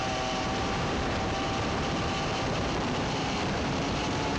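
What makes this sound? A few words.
outboard motor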